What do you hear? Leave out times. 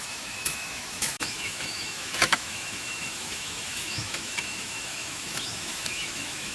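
Wooden-handled hand hoe chopping into garden soil and weeds.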